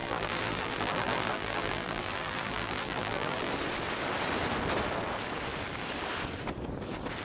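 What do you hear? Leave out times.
Wind rushing over the microphone of a camera carried by a downhill skier, with skis hissing and scraping over packed snow.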